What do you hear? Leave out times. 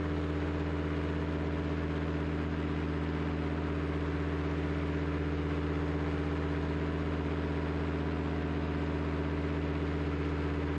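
Powered paraglider's paramotor engine and propeller running at a steady, unchanging pitch.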